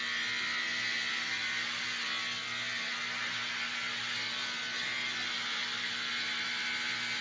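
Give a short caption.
Electric hair clippers running with a steady buzz while shaving long hair off the head.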